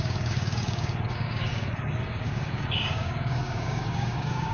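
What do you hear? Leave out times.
Steady low background hum, with a couple of faint brief tones over it.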